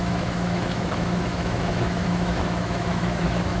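Runabout motorboat's engine running steadily under way, a constant low drone with an even rush of wind and water over it.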